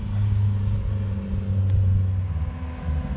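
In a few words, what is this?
truck engine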